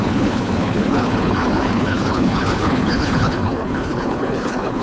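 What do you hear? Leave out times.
A large flock of Canada geese honking, many overlapping calls at once.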